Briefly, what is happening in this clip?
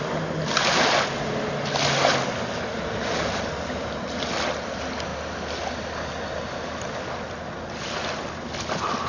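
Distant Mercury outboard on a Boston Whaler Dauntless 17 running steadily.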